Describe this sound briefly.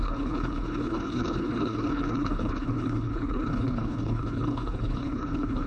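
Racing go-kart engine running hard, heard onboard.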